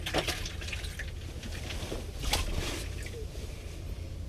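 Scattered small clicks and knocks with light wet sloshing, over a steady low rumble.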